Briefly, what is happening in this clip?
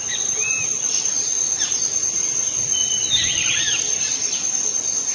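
Woodland ambience: a steady high insect trill, with scattered short bird chirps and a few quick rattling trills.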